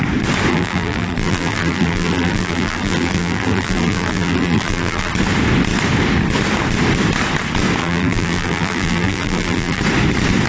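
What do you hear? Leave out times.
Rows of multi-shot firework cakes on a street firing continuously: a dense, unbroken stream of cracks and pops from shells launching and bursting.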